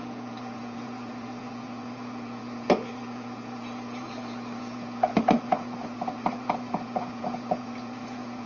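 Microwave oven running with a steady low hum. A single sharp knock about two and a half seconds in, then a quick run of light clicks and knocks from about five to seven and a half seconds in.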